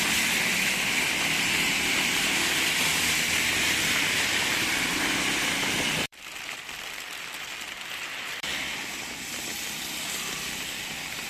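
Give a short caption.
Rain hissing steadily while cars drive past on flooded asphalt, their tyres swishing through standing water, with low engine rumble beneath.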